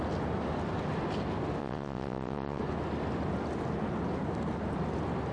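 Steady, even rumble from the cruise ship Bolette passing close by, mixed with wind.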